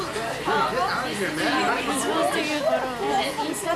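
Several people chattering at once, their talk overlapping into indistinct conversation.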